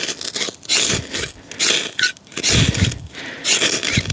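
A 14C28N steel knife scraped firmly down a ferrocerium rod in repeated strokes, about one a second, striking sparks onto scraped hardwood dust to light it.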